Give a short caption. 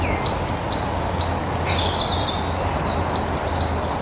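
Woodland birdsong: several small birds singing at once, with quick runs of high, evenly repeated notes.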